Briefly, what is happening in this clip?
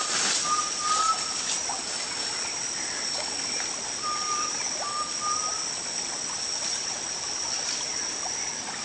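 Forest ambience.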